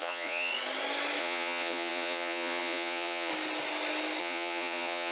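Electric hand mixer with dough hooks kneading yeast dough. The motor starts just after the beginning, rising in pitch as it spins up, then runs at a steady speed with a constant whine.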